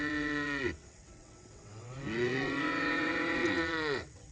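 Cow mooing twice: a long moo that ends about a second in, then a second long moo of about two seconds, each rising and then falling in pitch.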